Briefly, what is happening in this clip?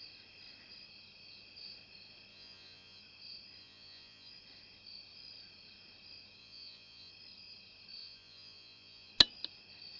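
Steady night chorus of crickets and other insects.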